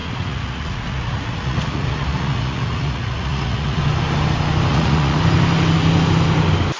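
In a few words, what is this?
truck engine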